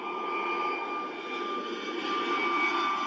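Airbus A320-family jet airliner climbing out after takeoff, its twin turbofan engines growing louder as it passes overhead. A steady high fan whine sits over the engine rumble, and a lower tone drops in pitch about two and a half seconds in.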